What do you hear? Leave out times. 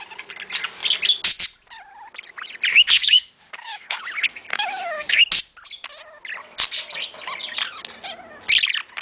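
Budgerigars chirping and warbling in busy bursts, with a few sharp clicks now and then.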